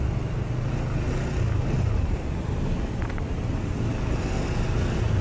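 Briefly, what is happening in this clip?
Motorcycle running at low speed in heavy traffic: a steady low engine hum under wind and road noise on the rider's microphone.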